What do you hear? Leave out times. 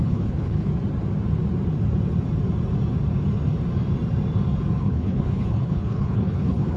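Johnson Controls gas furnace running on a trial for heat.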